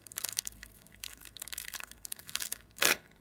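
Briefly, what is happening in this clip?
Sticky glossy slime being squeezed from a piping bag and stretched and folded by hand.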